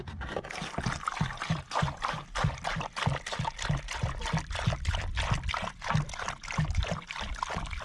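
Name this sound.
pouring water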